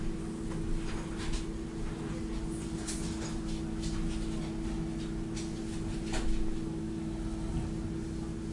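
Scattered knocks and bumps of cupboard doors and kitchen things being moved off to one side, over a steady low hum. The loudest knock comes a little past the middle.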